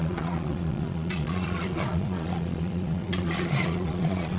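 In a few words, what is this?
stirring spoon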